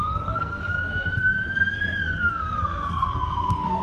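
Emergency vehicle siren sounding a slow wail: its pitch rises for about two seconds, then falls slowly for the rest.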